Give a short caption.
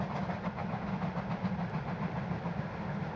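Two GWR prairie tank steam locomotives, Nos. 5199 and 5542, double-heading a passenger train and working hard, their exhaust beats coming in a rapid, steady, overlapping chuff.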